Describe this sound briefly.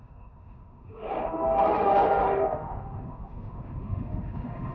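Approaching diesel freight locomotive sounding its air horn.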